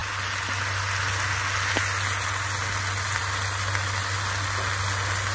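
Onions and green capsicum sizzling steadily in soy and tomato sauce in a frying pan, with a steady low hum underneath.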